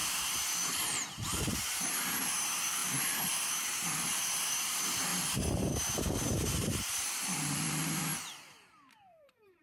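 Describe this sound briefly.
Handheld vacuum cleaner running close by, a steady motor whine that dips in pitch now and then as the nozzle meets the cat's fur.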